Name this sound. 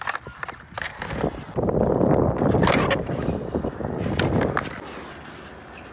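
skateboard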